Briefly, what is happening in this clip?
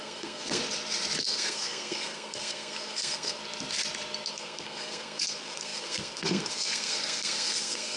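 Packaging being opened and rustled, with irregular clinks and knocks of metal parts being handled as a disc brake conversion kit is unpacked.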